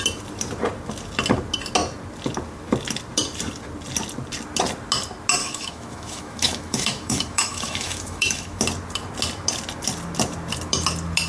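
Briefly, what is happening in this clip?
Chef's knife chopping on a plastic cutting board in quick, irregular knocks, dicing cherry tomatoes and other small pieces.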